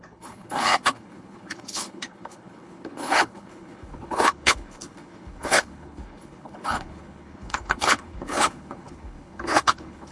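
Cordless impact driver driving screws into a plywood panel in repeated short bursts, about a dozen spread irregularly through the stretch.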